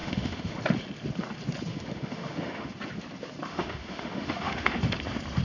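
Hoofbeats of a herd of Holstein dairy cows running across a grass pasture: many irregular thuds overlapping one another.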